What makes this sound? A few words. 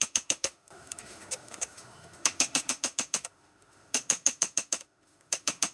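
chisel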